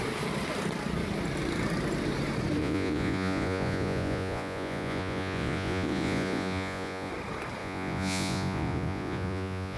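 Steady low rumble of street traffic with wind on the microphone, and a short hiss about eight and a half seconds in.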